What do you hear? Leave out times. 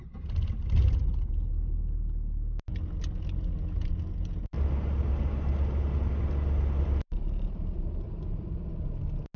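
Cab interior of a pickup truck on the move.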